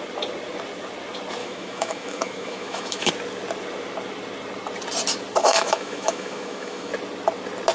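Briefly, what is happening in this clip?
Irregular small clicks and clinks of a printed circuit board with metal header pins being handled, set down on the bench and touched by a soldering iron and solder wire, with a faint steady hum underneath.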